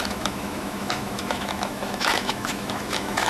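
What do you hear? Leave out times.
Plastic wrapping and a small cardboard box being handled and opened: scattered light clicks, taps and short rustles.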